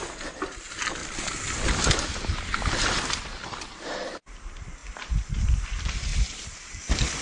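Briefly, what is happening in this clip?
Mountain bike riding down a muddy forest trail: tyre noise over dirt and roots with knocks and rattles from the bike, picked up by a chest-mounted action camera. The sound is broken by abrupt edit cuts.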